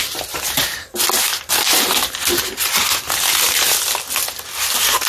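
Newspaper wrapping crinkling and rustling in uneven handfuls as it is pulled off a rock specimen.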